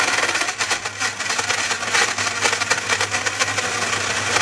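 Personal blender's motor running steadily at full speed, its blades churning a thick smoothie of almond milk, berries, spinach and avocado in the tall cup, with a constant low hum under the whir.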